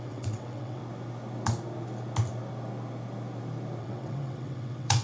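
Computer keyboard keystrokes: about five single, spaced-out key presses, the last and loudest near the end, as the Enter key runs a command. A steady low hum lies beneath.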